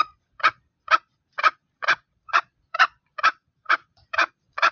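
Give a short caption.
Green junglefowl calls played as a hunting lure.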